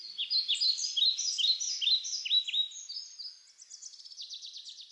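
Birds chirping: a rapid series of high chirps, giving way about three and a half seconds in to a faster, softer trill that fades away.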